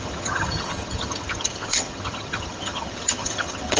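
Handling noise on a handheld phone: scattered faint clicks and taps, with one sharp click about halfway through.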